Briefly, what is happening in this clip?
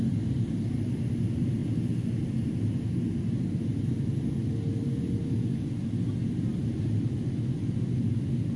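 Steady cabin noise of an airliner heard from inside the cabin during its descent: engine and airflow noise making a low, even rumble.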